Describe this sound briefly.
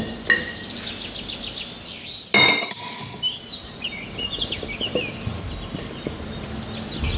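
Dishes, glassware and utensils clinking during baking.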